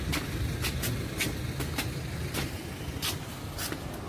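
Footsteps going down stone stairs: a sharp step about twice a second, over a low steady rumble.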